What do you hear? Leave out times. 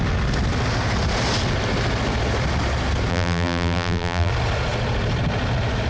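Strong wind, around 20 knots, buffeting the microphone on a sailing yacht, mixed with the rush of choppy water along the hull. A steady, unbroken rush with a heavy low rumble.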